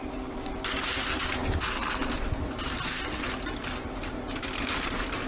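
Aluminium foil being folded and rolled by hand into a packet, crinkling in a series of bursts that start about half a second in.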